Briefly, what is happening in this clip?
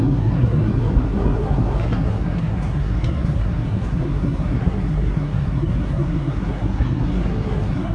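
Steady low outdoor rumble with no distinct events, even in level throughout.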